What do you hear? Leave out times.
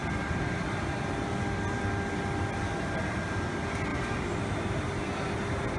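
CNC router spindle machining a wooden door panel: a steady whine over a continuous rushing cutting noise.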